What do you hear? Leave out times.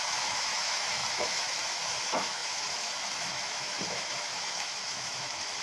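Hot oil sizzling steadily as batter-coated cauliflower florets deep-fry in a non-stick kadai, easing off slightly over time. A few sharp clicks from a wooden spatula against the pan as the pieces are stirred.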